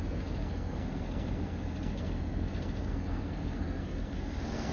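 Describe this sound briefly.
Tour boat's engine running with a steady low drone.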